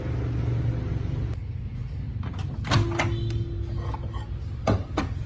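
Microwave oven door and its surrounds being handled: a run of sharp clicks and knocks from about two and a half seconds in, after a couple of seconds of steady low hum.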